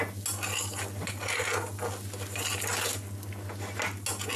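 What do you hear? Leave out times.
Long-handled metal spoon stirring and scraping a thick curry in a metal frying pan, with scattered clinks and knocks of metal on metal, over a steady low hum.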